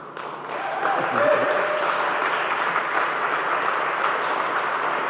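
A small crowd applauding, building up about half a second in, holding steady, and thinning out near the end.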